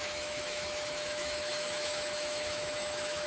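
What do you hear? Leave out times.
Handheld wet-and-dry carpet and upholstery washer running steadily, its suction motor giving a constant whine over a rush of air as the nozzle works the carpet.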